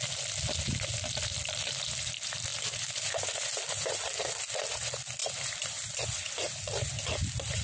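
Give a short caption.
Chopped onions sizzling in hot groundnut oil in a clay pot, with a metal spatula scraping and clicking against the pot as they are stirred and sautéed.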